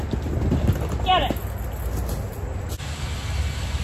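A dog's paws thud quickly as it runs out of a fabric agility tunnel and across the grass. A short, high voice call comes about a second in.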